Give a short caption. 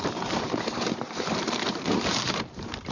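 Paper bag and plastic wrapping rustling as a food order is lifted out of an insulated delivery bag, with scattered clicks and knocks from the handling.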